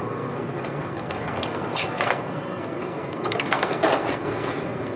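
Butter sizzling steadily as it browns in a frying pan. A sharp click comes about two seconds in, then a stretch of clatter and cardboard rustling near four seconds as eggs are taken from their carton.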